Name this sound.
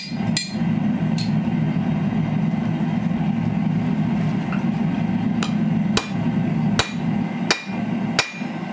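hammer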